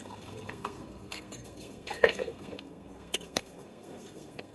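Glassware and crockery clinking: a handful of sharp knocks and clinks, the loudest a little over two seconds in.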